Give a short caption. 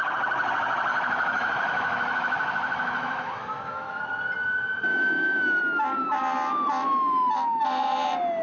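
Emergency sirens of fire apparatus responding.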